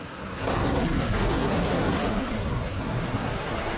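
Sea surf breaking and washing up a sandy beach, with wind buffeting the microphone. The surf gets suddenly louder a little under a second in, then keeps up steadily.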